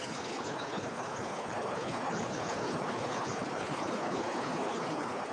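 Steady outdoor bush ambience: an even, quiet hiss of air through the eucalyptus forest, with a faint high chirp about half a second in.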